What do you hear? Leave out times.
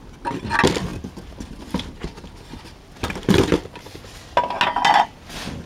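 Cast resin orgonite pieces, plastic trays and a silicone mould knocking and clinking together as they are handled in a cardboard box. Irregular clatter with several louder knocks and a few longer rattling stretches.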